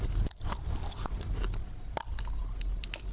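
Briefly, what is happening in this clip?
Close-miked biting and chewing of a lump of Chinese loess clay: dense, dry crunches and crackles.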